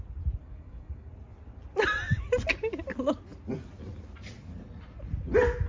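Huskies vocalizing in play: two bouts of wavering, pitch-gliding calls, the first about one and a half seconds in and the second near the end.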